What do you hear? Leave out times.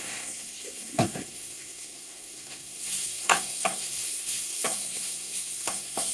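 Diced calabresa sausage and garlic sizzling as they fry in oil in an aluminium pot, stirred with a wooden spoon that knocks against the pot now and then.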